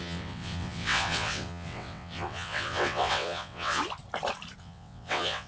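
A crappie being released into an ice-fishing hole, splashing and sloshing the water in the hole in several short splashes.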